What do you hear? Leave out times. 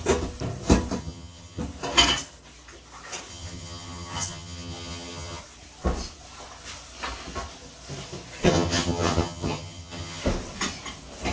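Irregular clicks, knocks and clattering.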